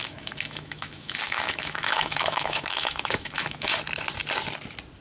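Foil Yu-Gi-Oh! booster pack wrapper crinkling and crackling as it is torn open and the cards are pulled out of it, in irregular bursts that die away about five seconds in.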